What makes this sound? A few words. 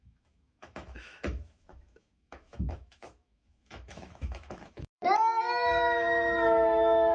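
cat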